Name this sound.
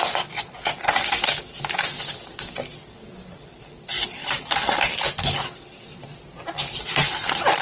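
paper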